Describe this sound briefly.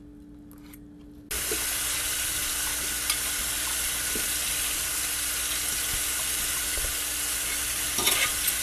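Water running from a kitchen tap into a sink.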